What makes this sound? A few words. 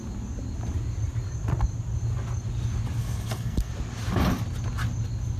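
sliding window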